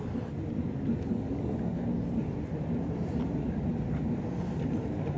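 Steady low rumble of traffic on a busy street, with faint voices underneath.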